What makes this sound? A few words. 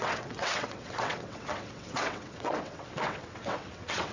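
footsteps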